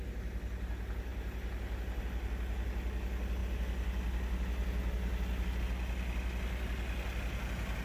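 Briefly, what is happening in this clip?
Semi-truck diesel engine idling steadily with a deep, even hum.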